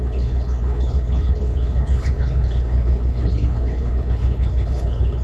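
Pencil drawing guidelines along a metal straightedge on a pine board: faint scratching strokes and small ticks, over a steady low hum.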